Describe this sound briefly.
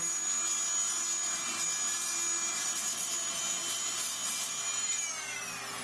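Fein Multimaster oscillating tool and a vacuum running together on tile grout.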